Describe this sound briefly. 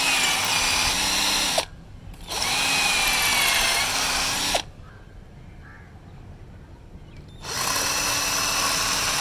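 12 V cordless drill running its bit into red brick, with the motor under load on a freshly fitted lithium-ion battery pack.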